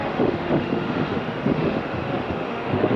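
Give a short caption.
Jet engines of a Boeing 767-400 airliner on its takeoff roll.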